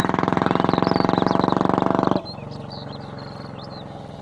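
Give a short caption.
Vintage motorcycle engine revving hard and accelerating away.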